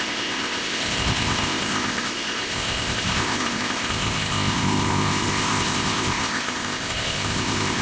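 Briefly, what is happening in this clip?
Homemade Lego vacuum engine running with its big flywheel: a steady mechanical drone with a rattling clatter, under a thin high whine.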